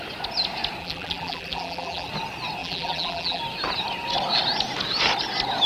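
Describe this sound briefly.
Tropical forest ambience: many birds chirping and trilling together, with a steady run of lower calls beneath.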